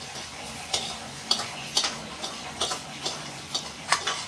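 A metal spoon clicking and scraping against a steel plate in irregular sharp strikes, about two a second, as freshly roasted spices and dried red chillies are tipped out to cool. A gas burner hisses faintly and steadily underneath.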